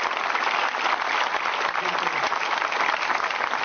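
Crowd applauding: many people clapping at once in a steady, dense patter.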